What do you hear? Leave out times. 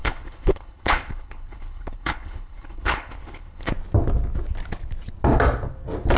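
A deck of tarot cards being shuffled by hand: a series of separate sharp card snaps and taps.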